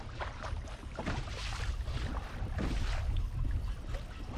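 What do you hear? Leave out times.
Wind buffeting the microphone over choppy water, with waves slapping and splashing irregularly against a plastic fishing kayak's hull.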